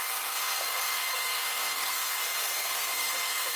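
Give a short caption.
Shop vacuum running steadily, a rush of air with a constant high whine, with scattered clicks and knocks as the nozzle is worked around the car.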